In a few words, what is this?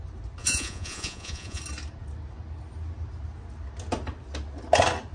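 coffee machine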